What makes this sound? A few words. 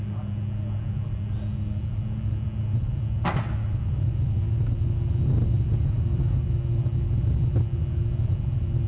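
crow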